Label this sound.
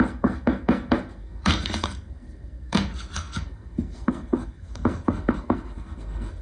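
crayon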